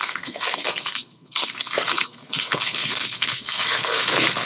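Clear plastic bags of diamond painting drills crinkling as they are handled, in irregular bursts with a short pause a little over a second in.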